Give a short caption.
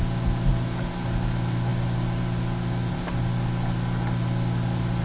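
Steady low hum.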